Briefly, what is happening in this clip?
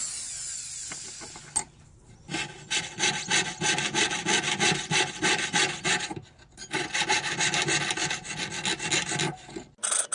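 A flex-shaft rotary tool drilling a small silver plate.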